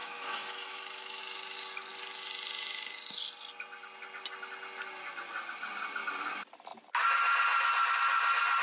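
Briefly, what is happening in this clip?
A bandsaw running and cutting through a wooden block.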